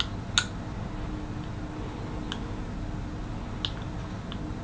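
About five small, sharp clicks scattered over several seconds, the loudest just over half a second in: fingernails picking at clear plastic dental aligners on the teeth, trying to unseat aligners that are stuck fast.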